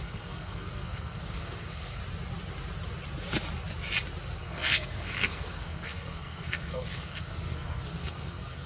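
Steady high-pitched drone of insects in the forest, with several short sharp clicks near the middle.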